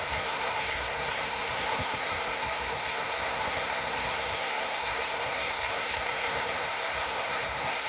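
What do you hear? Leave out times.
Core drill bit boring a hole through a granite slab: the drill motor runs steadily with a whine over a grinding hiss of the bit cutting stone.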